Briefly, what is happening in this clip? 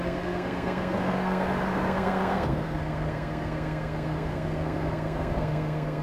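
BMW K1300S motorcycle's inline-four engine running at speed, its pitch rising and falling as the rider accelerates and eases off through the bends.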